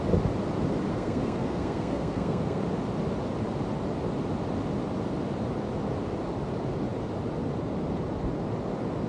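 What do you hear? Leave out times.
Steady rushing of a whitewater mountain river close by, an even roar with no change.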